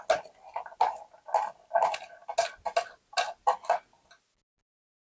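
Clear plastic container of chopped onion tapped and shaken upside down over a stainless steel bowl, giving a quick run of light, uneven taps as the onion pieces drop out, stopping about three and a half seconds in.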